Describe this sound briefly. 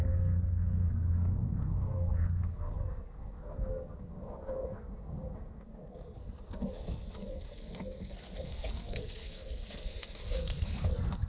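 Wind and water noise on a camera microphone while wing foiling on a hydrofoil board.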